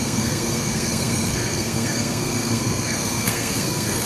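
Steady chorus of crickets and other insects, with a pulsing trill repeating about twice a second.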